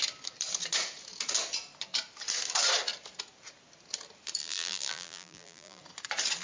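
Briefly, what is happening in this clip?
Thin aluminium soda-can pieces being cut with scissors and handled on a table: irregular crinkling, clicking and rattling of the metal, coming in short clusters with brief pauses between them.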